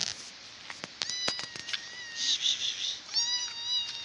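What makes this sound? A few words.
cat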